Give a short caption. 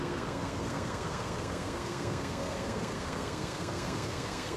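Rushing water of a small fast-flowing river, a steady dense hiss.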